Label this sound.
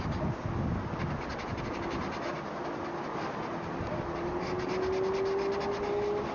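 pastel rubbing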